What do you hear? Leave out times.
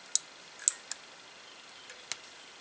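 Short, sharp metal-on-metal clicks and taps, about eight of them at irregular intervals, from a motorcycle brake lever and master cylinder being handled and fitted together by hand.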